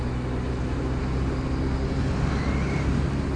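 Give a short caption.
Motorcycle engine running steadily at a cruise, heard from aboard the moving bike with wind and road noise.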